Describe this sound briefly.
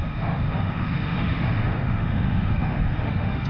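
F-35B fighter jet engines running at taxi power: a loud, steady jet rumble with a thin steady high whine over it.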